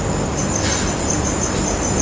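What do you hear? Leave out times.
Crickets trilling continuously in a steady, high-pitched pulsing ring, with a few faint ticks here and there.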